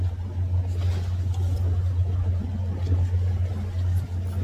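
A fishing boat's engine running steadily, a constant low hum, with rain falling.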